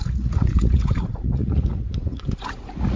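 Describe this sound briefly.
Water slapping and lapping against a plastic sit-on-top fishing kayak, with wind rumbling on the action camera's microphone and irregular small knocks and rustles as the angler handles the line and fish.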